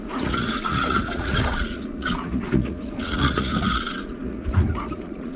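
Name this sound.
fishing reel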